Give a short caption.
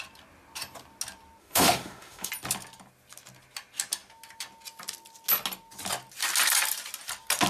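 Small metal clips and screws and the plastic case of a Lesaphon Tahiti record player handled on a workbench during dismantling: irregular clicks, clinks and knocks.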